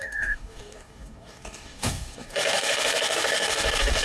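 Airsoft electric rifle (AEG) firing a rapid full-auto burst of about two seconds, starting about halfway through. A single sharp knock comes just before it.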